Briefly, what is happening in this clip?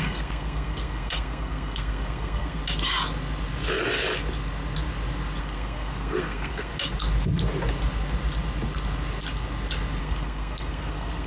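Eating sounds of raw shrimp being bitten, sucked and chewed: scattered short smacking clicks and a few longer sucking noises, over a steady low hum.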